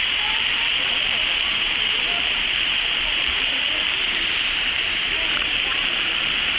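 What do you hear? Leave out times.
Steady rushing hiss of a small fountain jet spraying into a pool, unchanging throughout, with indistinct voices of onlookers underneath.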